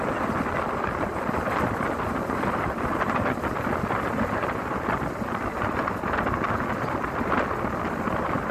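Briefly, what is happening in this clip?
Steady rush of wind and road noise heard from the window of a moving vehicle travelling at speed, even and unbroken throughout.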